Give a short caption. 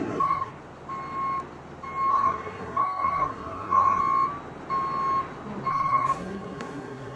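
A heavy truck's engine idling steadily.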